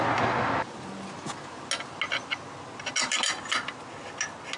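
Steel parts clinking and tapping against each other as a bracket and its bolts are fitted by hand onto a cast thermostat housing on an engine: a scatter of short sharp clinks, thickest around the middle. A steady background noise cuts off abruptly under a second in.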